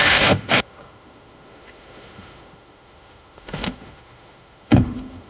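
DeWalt cordless impact driver running, driving a screw into wood, stopping abruptly under a second in. Later comes a brief rustle, then a single sharp knock near the end.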